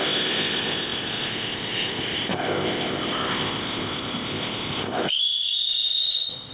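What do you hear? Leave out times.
Black Cat Superior Sea Weed firework fountain spraying sparks with a steady hiss and a few sharp pops.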